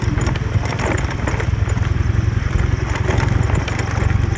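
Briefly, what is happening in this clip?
Motorcycle engine running steadily while riding slowly along a rough gravel dirt road, with frequent small knocks and rattles from the bumpy surface.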